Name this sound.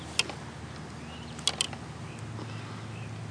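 handling noise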